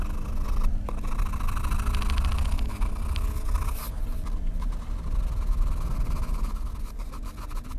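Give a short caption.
Pencil scratching on drawing paper.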